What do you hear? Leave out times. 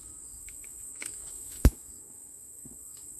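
A few sharp clicks.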